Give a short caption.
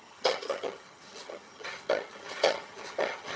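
Metal clinks and light clattering from working on a two-burner camp stove with a hand screwdriver.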